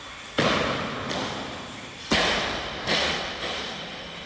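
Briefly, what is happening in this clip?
A loaded barbell with iron plates hitting the lifting platform.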